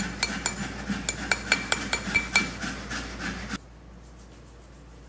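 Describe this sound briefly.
Hand work on silver jewellery at a bench.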